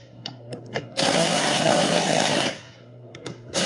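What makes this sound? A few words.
impact driver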